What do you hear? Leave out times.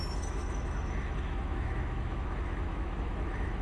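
Pakistan Railways GMCU-15 diesel-electric locomotive running close by with a steady deep engine rumble as it is shunted up to couple onto the coaches.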